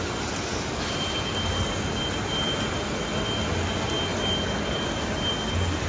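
LYAN-1850 solidboard laminating machine running steadily, its kraft paper reels unwinding: an even machine noise with a thin, steady high whine over a low hum.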